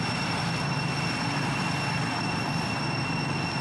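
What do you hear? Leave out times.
Steady outdoor background drone: a low rumble under a constant high-pitched whine, with no distinct event.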